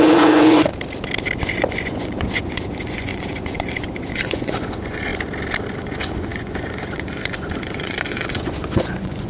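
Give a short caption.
Vacuum running steadily with a held hum, its hose sucking up scraped gasket debris and corrosion from the cylinder head's valve cover sealing surface.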